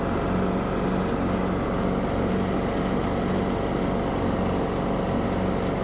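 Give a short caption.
A TroyBilt riding lawn mower's engine running steadily as the mower drives across the lawn.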